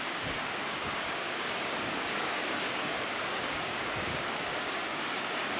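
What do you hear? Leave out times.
Sea surf breaking and washing in, a steady rushing noise.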